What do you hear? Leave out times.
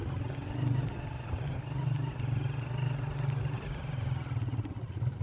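Motorcycle engine running steadily at low speed, heard from on the bike, as it travels along a rough dirt track.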